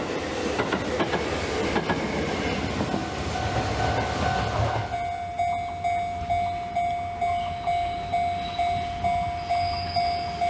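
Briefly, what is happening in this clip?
A Sanyo Electric Railway 3000-series electric train passing close by, its wheels clacking over the rail joints.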